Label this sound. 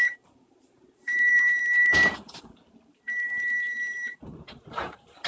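oven timer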